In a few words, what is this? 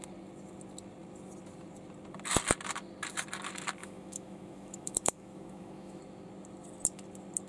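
LEGO bricks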